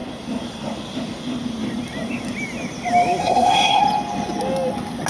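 Steam tank locomotive whistle sounding once for nearly two seconds about three seconds in, stepping up slightly in pitch as it opens, over birdsong. A single sharp click comes near the end.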